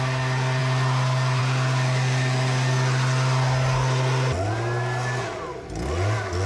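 Stihl handheld two-stroke gas leaf blower running steadily at high throttle. About four seconds in, the engine drops back and is revved up and down several times.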